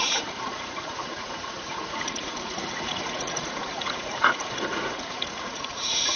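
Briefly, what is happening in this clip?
Scuba diver's regulator breathing heard underwater.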